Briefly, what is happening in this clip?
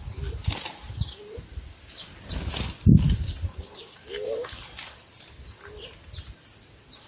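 Small birds at a seed feeder: scattered short high chirps and a run of brief lower calls, broken by a few louder rustling bursts.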